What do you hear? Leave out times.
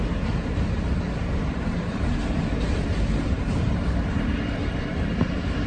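R160 subway car riding along a station platform, heard from inside the car: a steady rolling rumble with faint motor tones.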